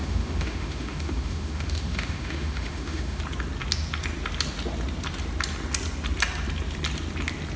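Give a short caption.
Persian kittens lapping soup from plates.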